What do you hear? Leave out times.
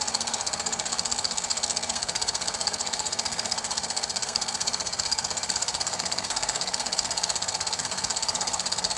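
Super 8 film projector running.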